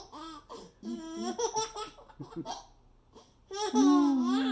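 Baby laughing in short bursts, then a longer, louder laugh about three and a half seconds in that falls in pitch.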